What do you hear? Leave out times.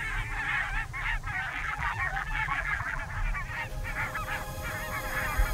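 A flock of goose-like birds calling all at once.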